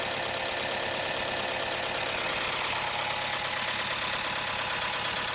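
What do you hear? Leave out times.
Nissan Figaro's 1.0-litre turbocharged four-cylinder engine idling steadily, heard close up over the open engine bay.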